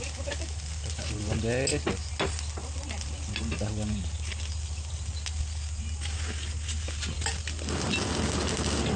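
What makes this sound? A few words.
hammer on anvil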